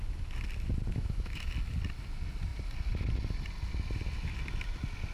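Low, irregular rumble and knocking on a camera moving along the trail, with some hiss. It cuts off suddenly to dead silence about four and a half seconds in.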